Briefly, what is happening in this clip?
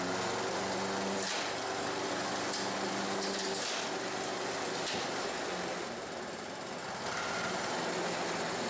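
Honda HR194 push mower's four-stroke engine being pull-started on a freshly cleaned carburetor.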